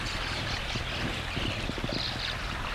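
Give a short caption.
Water trickling steadily in a small concrete irrigation canal, with short high chirps now and then.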